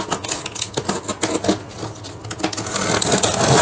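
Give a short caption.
Box cutter slicing packing tape and cardboard on a large carton, with scratching, clicks and knocks as the box is handled.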